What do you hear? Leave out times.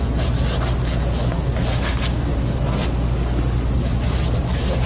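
A paintbrush scratching oil paint across canvas in short, irregular strokes, over a low steady hum.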